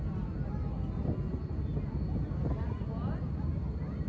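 A steady low rumble with indistinct voices talking faintly over it.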